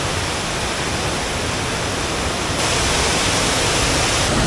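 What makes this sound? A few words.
stream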